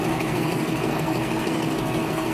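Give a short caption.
Napkin paper folding machine running at speed: a steady, dense mechanical running noise with a constant hum.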